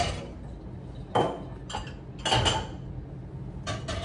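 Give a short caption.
Dishes, cups and cutlery clattering and clinking in irregular bursts as they are handled in a stainless steel sink and loaded into a dishwasher rack.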